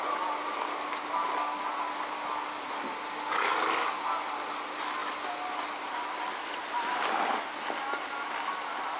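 A steady, high-pitched chorus of insects buzzing. Two short rushing noises stand out, about three and seven seconds in.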